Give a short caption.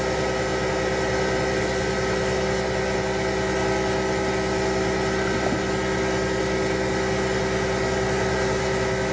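Small lathe running steadily, its motor giving a constant hum with a high whine as the pen section spins.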